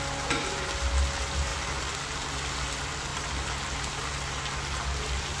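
Chicken stew in tomato sauce simmering in a frying pan: a steady sizzle.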